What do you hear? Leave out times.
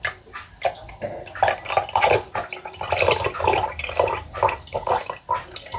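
Homemade fruit juice poured in a thin stream from a jug into a drinking glass, splashing and dripping as the glass fills.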